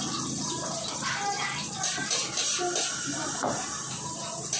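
A fork and spoon clinking and scraping on a ceramic plate as instant noodles are twirled and eaten, with a few sharp clinks between two and four seconds in, over a steady hiss.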